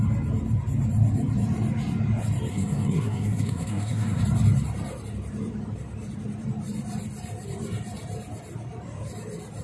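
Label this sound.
coloured pencil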